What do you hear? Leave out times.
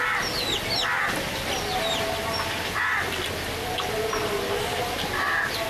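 Birds calling: a run of quick, falling chirps from small birds.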